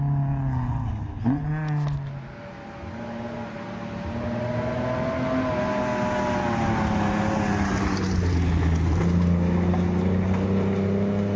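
Rally car engines on a gravel forest stage. One car approaches and passes at speed, its engine note rising and then falling as it goes by about eight or eight and a half seconds in. Another engine then runs at steady revs until the end.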